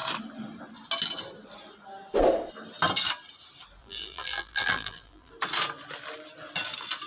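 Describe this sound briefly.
Ceramic tiles clinking and scraping against each other and on wooden planks as they are handled and laid side by side, in many short knocks.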